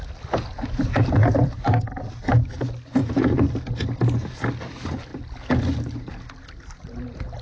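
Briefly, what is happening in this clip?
Irregular knocks, taps and thuds on the plastic hull and deck of an Ocean Kayak Prowler 13 sit-on-top fishing kayak as a small smooth-hound is brought aboard and unhooked, with the fish and tackle bumping against the kayak.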